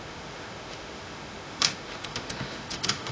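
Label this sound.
screwdriver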